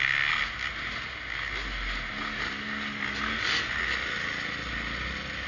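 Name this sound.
dirt bike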